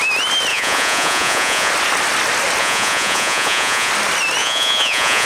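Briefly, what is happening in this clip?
Audience applauding steadily.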